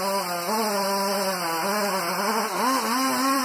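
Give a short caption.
Gasoline chainsaw cutting into a large tree trunk, its engine running at high revs with the pitch wavering up and down as it loads and recovers in the cut.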